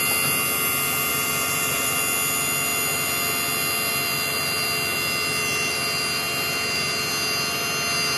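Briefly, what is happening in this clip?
A running machine giving a steady hum with hiss and several steady whining tones.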